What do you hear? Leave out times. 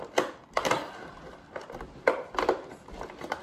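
WWE Elite action-figure box of cardboard and clear plastic being pried open by hand: irregular crinkles, clicks and scrapes of the packaging.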